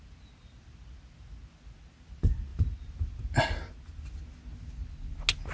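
Handling noise from a hand pressing a dash cam onto its adhesive mount against the windshield glass: low rubbing and bumping throughout, a sharp knock about two seconds in, a brief noisy burst a second later, and a few light clicks near the end.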